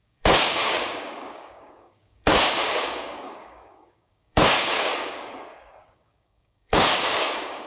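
Four slow, double-action shots from a Taurus 692 revolver firing .38 Special +P 158-grain Blazer aluminum-cased rounds, about two seconds apart. Each is a sharp crack followed by an echo that dies away over a second or so.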